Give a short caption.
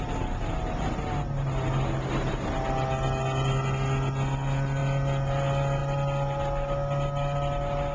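Porsche 968's 3.0-litre four-cylinder engine under hard driving on track, heard inside the cabin.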